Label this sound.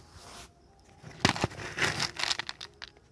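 handling noise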